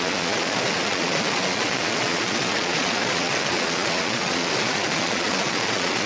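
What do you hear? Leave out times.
A 9-inch angle grinder cutting through a clay brick, a loud, steady, harsh rushing noise with no clear whine.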